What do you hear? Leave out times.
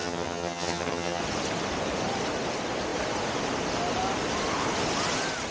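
Small waves breaking and washing up over sand at the shoreline, a steady rush of surf with foam swirling in the shallows.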